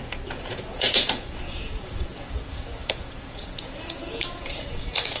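Scattered sharp clicks and light clatter of small objects being handled by hand, with a tight cluster of clicks about half a second in and another near the end.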